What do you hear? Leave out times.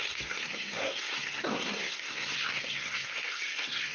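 Starch-coated chicken pieces shallow-frying in oil in a frying pan: a steady, crackling sizzle.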